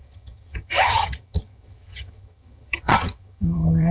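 Light handling of an acrylic quilting ruler and cut cotton fabric on a cutting mat: a short soft swish about a second in, a few faint ticks, and one sharp click about three seconds in.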